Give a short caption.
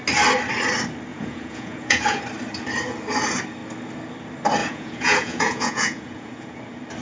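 Metal kitchen utensils clinking and knocking against a wok, in irregular taps and scrapes, as a wire mesh strainer scoops French fries out of frying oil.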